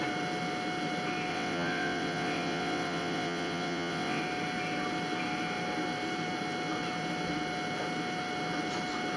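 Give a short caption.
Steady hum and hiss with a constant thin whine. There are a few light clicks.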